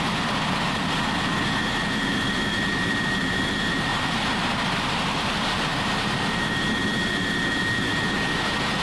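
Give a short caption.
Jet aircraft noise.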